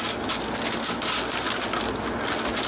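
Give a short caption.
Kitchen work clatter.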